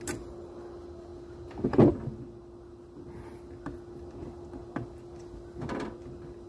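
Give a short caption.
Hands working a rubber coolant hose onto a water pump's inlet pipe: scattered clicks and handling knocks.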